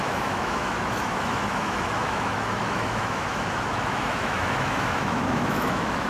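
Steady road traffic noise, a continuous hum of passing vehicles, swelling slightly about four and a half seconds in.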